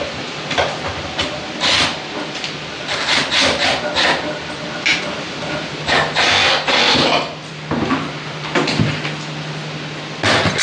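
Hand tools at work on PVC vent pipe: a string of sharp knocks and clicks, with two longer rasping strokes about six to seven seconds in, over a steady low hum.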